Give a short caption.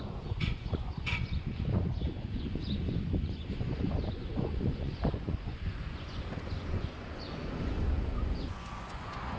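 Wind buffeting the microphone and tyre and road noise from a Lime electric moped riding along a city street, uneven and gusty throughout.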